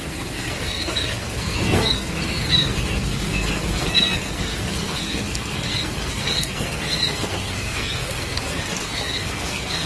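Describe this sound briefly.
Many quail chicks peeping: a continuous chorus of short, high chirps, with a low steady hum underneath.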